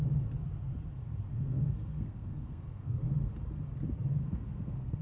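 Audi RS7's 4.0-litre twin-turbo V8 running through its RS sport exhaust: a deep, low rumble that swells and eases about every second and a half.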